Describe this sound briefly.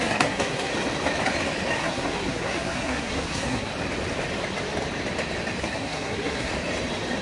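Empty covered hopper cars of a freight grain train rolling past: a steady rumble with wheels clacking on the rails.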